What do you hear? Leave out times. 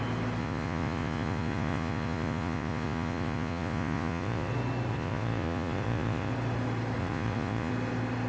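Caterpillar 3306 inline-six turbo diesel running steadily, driving the crane's hydraulics through the PTO while the knuckle boom is unfolded.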